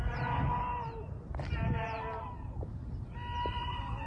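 People crying out in alarm at a plane crash and explosion: three long, high-pitched screams, the last one falling in pitch, over a steady low rumble.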